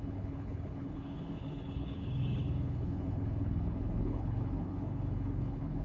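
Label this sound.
rumble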